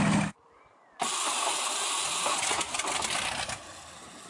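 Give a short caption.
Radial aero piston engine on a test trailer starting up and running with its propeller turning.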